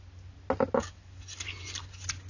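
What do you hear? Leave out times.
Small clicks and scratches of hands unscrewing the knobs from a car seat headrest's mounting bar.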